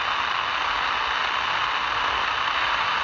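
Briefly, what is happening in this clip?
Panabox spirit box sweeping through radio stations.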